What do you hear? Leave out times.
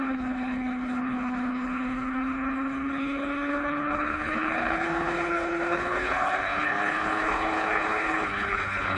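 2008 Yamaha R6 inline-four engine at high revs, heard on board during a race lap.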